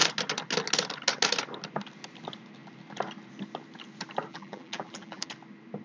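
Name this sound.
keyboard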